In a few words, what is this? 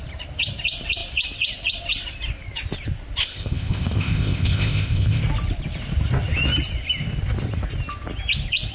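bird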